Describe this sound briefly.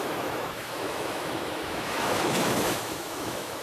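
Ocean surf breaking on a sandy beach.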